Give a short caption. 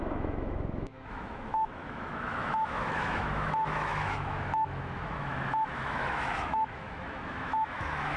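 Car on the move: steady engine and road noise.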